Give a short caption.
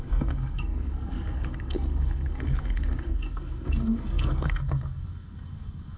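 Golf push cart with the camera on it rolling over fairway grass.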